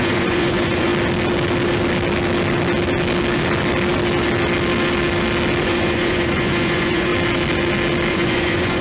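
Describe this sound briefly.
Multiplex Easy Star's electric pusher motor and propeller, picked up by the onboard camera.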